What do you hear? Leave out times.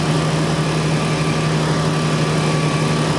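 Propeller aircraft engine droning steadily, heard from inside the cockpit, through approach and landing roll.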